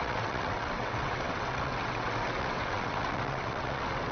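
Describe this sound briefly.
Steady background rumble with a low, even hum and no distinct knocks or clicks.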